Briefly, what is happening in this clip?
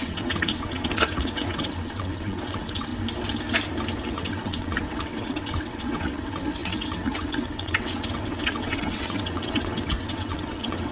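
Kitchen tap running steadily into a stainless steel sink, the water splashing on the steel and over green bananas being peeled under the stream, with scattered small clicks throughout.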